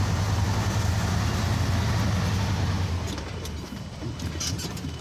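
Truck engine and cab heard from inside while driving on a gravel road: a steady low drone with road noise that eases off about three seconds in, followed by scattered rattles and knocks.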